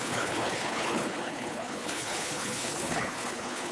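Steady, loud factory machinery noise: the hum of a hydraulic press's power unit with a constant drone under general metal-shop clatter.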